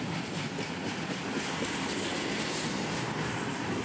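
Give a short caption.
Double-stack intermodal container cars of a BNSF freight train rolling past at speed: steady loud noise of steel wheels on rail and rattling cars, with a thin high-pitched squeal at times.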